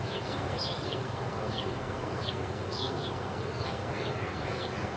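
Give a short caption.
Live featherless nestling bird peeping.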